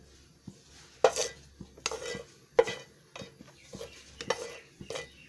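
Whole spices (cardamom pods, cloves, mace) being stirred dry in a hot pan, a spatula scraping and clinking against the pan in short strokes about every half second, as they are warmed before grinding into a masala.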